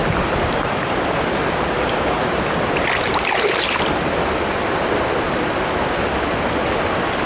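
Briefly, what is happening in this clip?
Steady rushing outdoor noise of wind and water at a pond's edge, broken by short, sharper splashy bursts.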